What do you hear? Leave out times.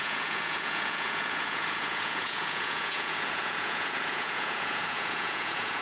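John Deere 790 compact tractor's three-cylinder diesel engine running steadily, with the Bush Hog BH215 rotary cutter it powers.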